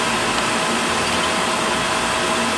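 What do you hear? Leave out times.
Winch motor running steadily with a constant whine, hauling a bungee jumper back up on the cord.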